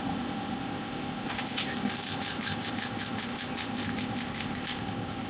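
Small Phillips screwdriver turning a tiny screw into a laptop hard drive caddy's connector bracket: a run of faint, irregular light clicks starting about one and a half seconds in, over a steady faint hum.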